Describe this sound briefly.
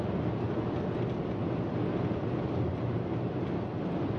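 Steady road and engine noise inside a car's cabin cruising at highway speed, with an even low hum.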